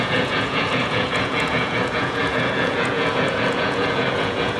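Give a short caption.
Model freight cars rolling along three-rail O-scale track with a steady, rapid clicking of wheels over the rails.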